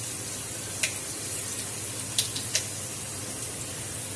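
Tempering seeds and dried red chillies sizzling in hot oil in an aluminium pot, a steady faint fizz broken by three sharp crackles of seeds spluttering: one about a second in and two close together past the middle.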